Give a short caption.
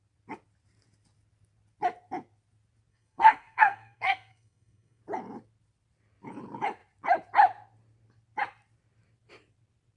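Three-month-old corgi puppy barking at a calf while herding it.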